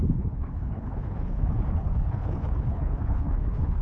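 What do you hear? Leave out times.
Wind buffeting the microphone: a loud, uneven low rumble.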